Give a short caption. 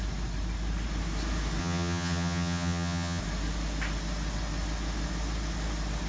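1969 Mercury Cougar's V8 idling smoothly and steadily on its first run after sitting.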